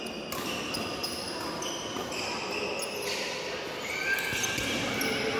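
Badminton doubles rally in an echoing sports hall: a few sharp racket strikes on the shuttlecock, and many short squeaks of shoes on the court floor.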